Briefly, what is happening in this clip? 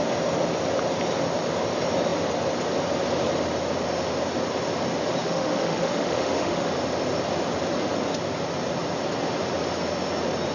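Steady drone of a Bombardier Dash 8 Q400 airliner heard on the flight deck during final approach: its Pratt & Whitney PW150A turboprops and six-bladed propellers, mixed with airflow noise, plus a thin high whine.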